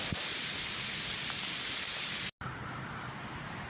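Steady hiss of sleet falling. The sound cuts out for a moment about halfway through and comes back quieter.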